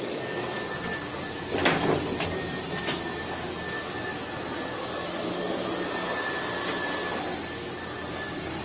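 Hotel elevator car in motion: a steady rushing hum with a thin, steady high whine over it. There is a single knock about one and a half seconds in.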